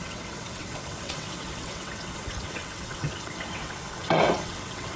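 Rabbit meat and herbs simmering in a pot on a gas stove: a faint, steady hiss of cooking, with one sharp knock about four seconds in.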